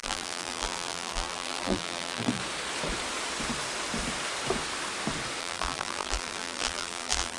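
Footsteps crunching on a gravel path at a walking pace, about two steps a second, over a steady rushing hiss.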